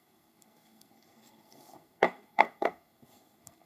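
A trading card being slid into a clear plastic card holder: a soft rustle of card and plastic, then three sharp plastic clicks in quick succession as the holder is handled and closed.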